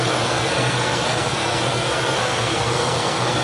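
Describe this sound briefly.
Steady machinery and ventilation noise of a steam frigate's engineering spaces: a continuous hiss with a low hum underneath, unchanging throughout.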